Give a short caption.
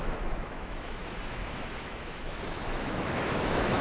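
Ocean waves washing on a shore.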